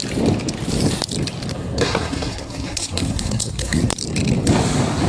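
Spray-paint cans used in short hissing bursts, with sharp clicks and knocks of the cans, over a steady rumble of street traffic.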